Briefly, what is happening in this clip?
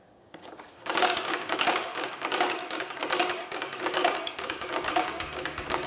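Home-made wooden prize wheel spinning.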